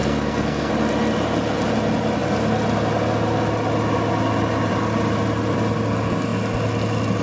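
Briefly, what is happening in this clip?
Ursus farm tractor diesel engine idling steadily.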